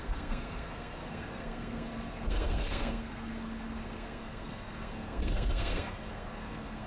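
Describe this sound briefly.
Bus engine running steadily, heard from inside the cab at highway speed.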